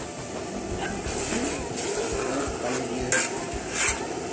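A big batch of beaten eggs sizzling in a large steel wok while a metal ladle stirs and scrapes through them, with a few sharper scrapes of the ladle against the wok near the end.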